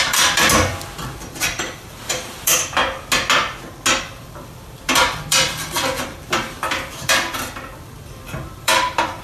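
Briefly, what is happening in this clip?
Metal parts of a hose reel clicking and clinking as they are handled and fitted together.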